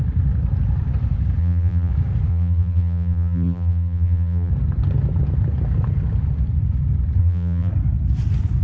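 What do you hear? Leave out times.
ATV engine running with a steady low rumble.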